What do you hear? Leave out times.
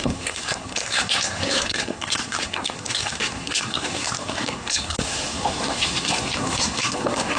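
Close-miked eating: crisp bites crunching and chewing, with many sharp crackles one after another.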